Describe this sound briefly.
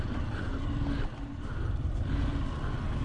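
Hero XPulse 200 single-cylinder motorcycle engine running on a trail ride, over a steady low rumble.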